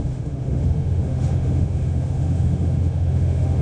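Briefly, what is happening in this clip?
A Taiwan Railways DR3000 diesel multiple unit under way, heard from on board: a steady diesel engine drone over the wheel and rail running noise.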